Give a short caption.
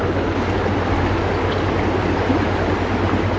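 Shallow mountain river rushing steadily over rocks and riffles.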